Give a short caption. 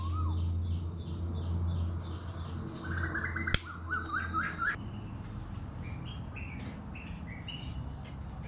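KS Tools pliers and diagonal cutters snipping through black cable.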